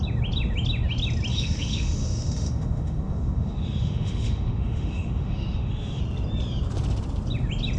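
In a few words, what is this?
blue jay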